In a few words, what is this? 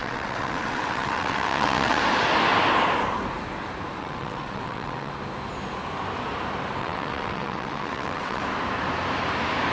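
diesel locomotive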